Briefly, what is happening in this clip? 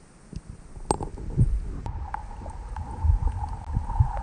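Muffled underwater rumbling and gurgling of water moving around a submerged camera as a diver handles finds on a lake bed.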